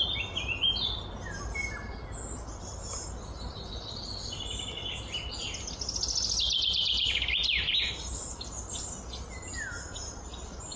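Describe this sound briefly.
Birds chirping and calling.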